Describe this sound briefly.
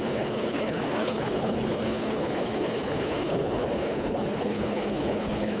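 2007 Triumph Sprint ST 1050's inline three-cylinder engine running on the move.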